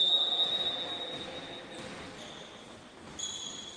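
A long, high referee's whistle echoing in a sports hall, fading over about a second and a half, which signals the serve in a volleyball match. Near the end come short, high squeaks of players' shoes on the court floor.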